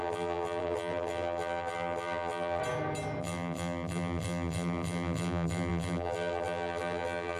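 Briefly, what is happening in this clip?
Freight diesel locomotive's air horn sounding a series of long blasts with one short blast between them, the grade-crossing signal, over the low rumble of the approaching train. A crossing bell rings rapidly and evenly underneath, clearest before the horn starts.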